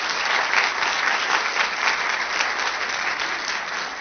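A small seated audience applauding to welcome a speaker: a dense, steady patter of many hands clapping.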